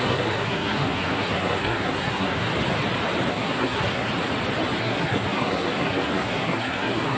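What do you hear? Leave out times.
Floodwater rushing over Wawa Dam in a loud, steady torrent, the river swollen by typhoon rain.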